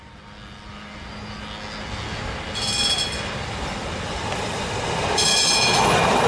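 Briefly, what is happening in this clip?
Duewag tram passing close by.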